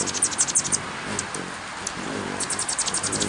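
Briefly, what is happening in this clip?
Steady rain.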